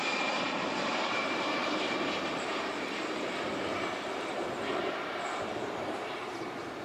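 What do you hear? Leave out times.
Airbus A320's twin jet engines at takeoff thrust.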